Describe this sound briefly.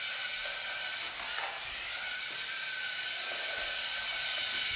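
LEGO Mindstorms robot's two electric drive motors whining steadily as it drives over a wooden floor. The pitch dips and glides back up a few times as the robot turns away from obstacles.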